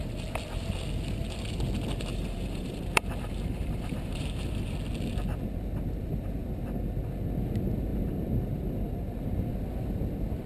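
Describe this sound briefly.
ATV running along a snow-covered track, heard as a steady, muffled low rumble, with three sharp clicks.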